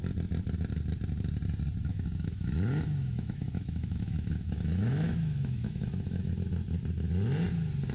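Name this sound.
car engine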